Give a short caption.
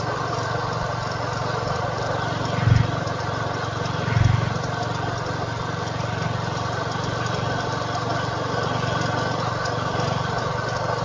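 A motor running steadily.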